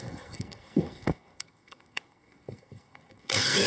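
A few light clicks and knocks as screws are handled, with one sharp knock a little over a second in. Near the end a power drill-driver starts with a short rising whine, driving a 4-inch screw down through the aluminium door sill's thermal break.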